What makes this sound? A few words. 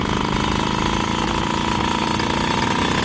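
paramotor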